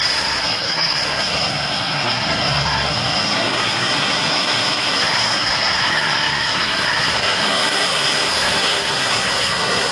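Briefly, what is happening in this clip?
Steiger 4WD tractor's Cummins 350 Big Cam inline-six diesel running steadily as the tractor moves about.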